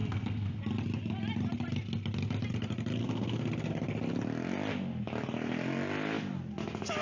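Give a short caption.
A motorcycle engine running steadily.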